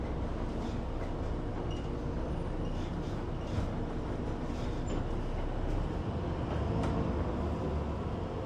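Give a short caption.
A city bus's diesel engine and road noise heard from inside the bus as it drives along, with a steady low rumble and occasional short clicks and rattles.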